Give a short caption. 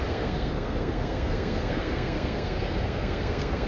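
Fast creek water rushing steadily over shallow riffles.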